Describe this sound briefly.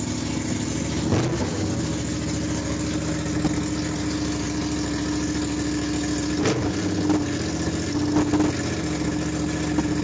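Honda Varadero XL1000V's V-twin engine with its exhausts removed.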